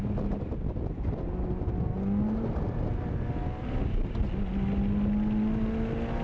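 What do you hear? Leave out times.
Mitsubishi Lancer Evolution's turbocharged four-cylinder engine heard from inside the cabin on an autocross run, its revs repeatedly rising and falling with throttle and gear changes, over road and wind noise.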